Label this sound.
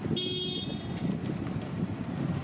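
vehicle horn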